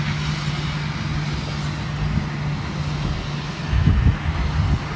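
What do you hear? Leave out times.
John Deere 8370R tractor's six-cylinder diesel engine running steadily under load as it pulls a strip-till ripper and planter.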